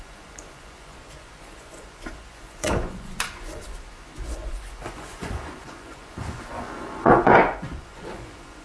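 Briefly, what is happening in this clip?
Workbench handling sounds from hand tools and the workpiece: occasional knocks and short rubs.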